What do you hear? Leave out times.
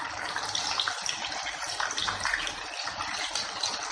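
Chicken pakoda pieces in a gram-flour and cornflour coating deep-frying in hot oil, a steady sizzle with many small crackles.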